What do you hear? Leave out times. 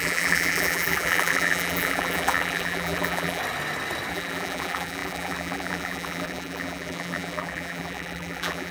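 Analog Märklin H0 model trains running on track.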